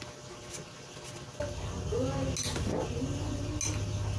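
A metal utensil clinks sharply twice against a ceramic bowl of sliced green mango, over a steady low hum that starts about a third of the way in.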